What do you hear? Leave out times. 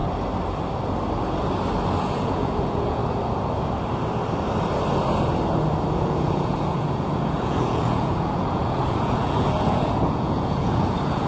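Street traffic.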